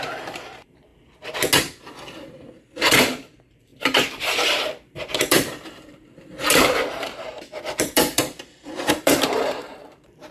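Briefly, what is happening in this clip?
Fingerboard (Tech Deck) being flicked, popped and landed on a wooden stair set and ledge: many sharp clacks of the little board hitting wood, between stretches of its wheels rolling and the deck grinding along the ledge.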